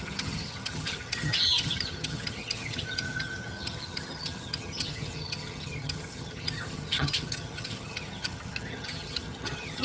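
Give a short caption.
Queso fresco being grated by hand on a flat metal grater standing in a ceramic plate.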